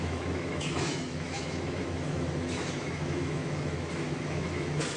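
Automatic corrugated carton folder-gluer machine running: a steady low mechanical hum with a few sharp clacks.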